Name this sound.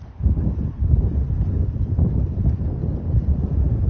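wind noise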